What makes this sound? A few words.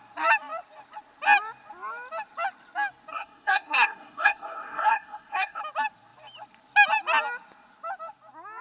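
goose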